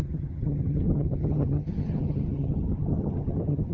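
Wind buffeting the microphone, a loud, uneven low rumble.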